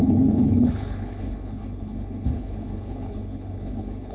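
Steady mechanical hum from the running lampworking torch setup, loud for the first second, then dropping sharply to a lower steady hum, with a single soft thump about halfway through.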